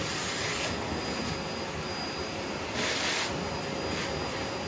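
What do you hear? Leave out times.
Bosch BGS21X320 bagless canister vacuum cleaner running with a steady whine, with a few brief louder surges of suction noise.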